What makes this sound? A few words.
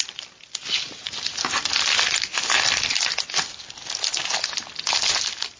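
slime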